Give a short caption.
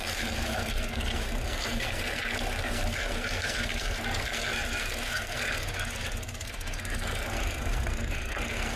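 Drop-bar mountain bike being ridden over a rocky, gravelly trail: tyres crunching and crackling over stones.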